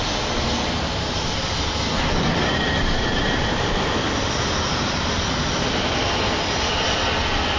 Lodz, Kilinskiego, EC1, Łódź Fabryczna